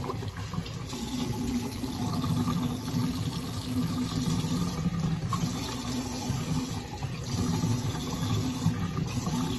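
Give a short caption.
Bathroom sink tap running while handfuls of water are splashed on the face to rinse off a charcoal mask: a steady flow broken by irregular splashes.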